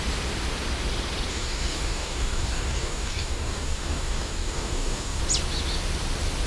Am Adelsberg, Bad Berka, Germany - Quiet spaces beneath Paulinenturm Bad Berka with soft breezes.
Best listening with headphones on low volume.
A relaxed atmosphere with soft breezes, rustling leaves, prominent sound of birds, and distant vehicle drones.
This location is beneath a tourist attraction "Paulinenturm".The Paulinenturm is an observation tower of the city of Bad Berka. It is located on the 416 metre high Adelsberg on the eastern edge of the city, about 150 metres above the valley bottom of the Ilm.
Recording and monitoring gear: Zoom F4 Field Recorder, LOM MikroUsi Pro, Beyerdynamic DT 770 PRO/ DT 1990 PRO.
Landkreis Weimarer Land, Thüringen, Deutschland